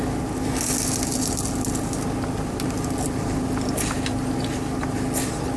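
A person chewing a crunchy caramel-and-coconut wafer candy bar, with scattered small crunches, over a steady low hum.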